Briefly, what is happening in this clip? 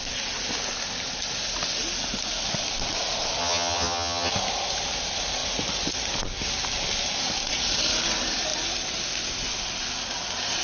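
Food sizzling on a hot grill.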